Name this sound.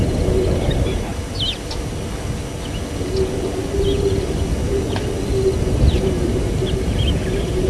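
bird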